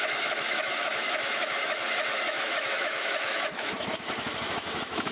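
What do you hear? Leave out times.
Kohler engine of a Craftsman LT1000 riding mower.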